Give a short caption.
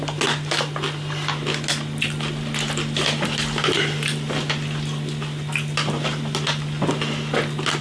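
Crunchy, rolled tortilla chips (Takis Fuego) being bitten and chewed close to the microphone, a string of irregular crisp crackles, with the foil crisp bag crinkling now and then. A steady faint low hum sits underneath.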